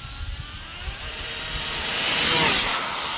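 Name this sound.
RC car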